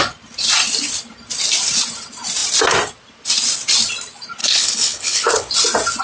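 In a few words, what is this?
plastic wrap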